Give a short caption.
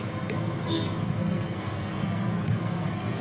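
Steady low background rumble with two light, sharp clicks of a metal pick against the Samsung Galaxy A7's frame as old display adhesive is scraped away.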